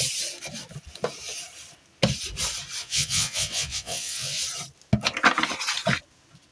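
Paper and cardboard being rubbed and handled by hand, irregular scratchy strokes in a few stretches with brief pauses between them.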